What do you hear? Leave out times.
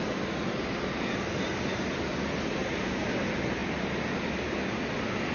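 Steady ambient noise of a busy railway station concourse: an even din of crowd and station machinery with no single distinct event.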